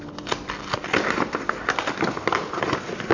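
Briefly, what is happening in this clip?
A chocolate bar's wrapper being torn open and crinkled.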